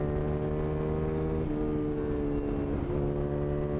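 Ducati Scrambler's V-twin engine running at a steady cruising speed, with the rush of wind over the rider's camera. The engine note shifts slightly twice, about one and a half and three seconds in.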